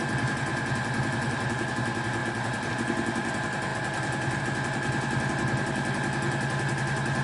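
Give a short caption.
Domestic sewing machine running steadily at speed, quilting through a thick quilt of fabric and polyester batting: a fast even needle rattle over a steady motor whine.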